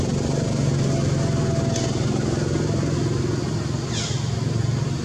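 Steady low engine hum of a motor vehicle running in the background. About four seconds in comes one short, high chirp that falls in pitch, and there is a faint click about two seconds in.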